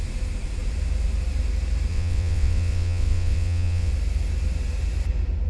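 A loud burst of white-noise static, switched on suddenly and fading out shortly before the end, laid over the heavy bass of a hip hop beat.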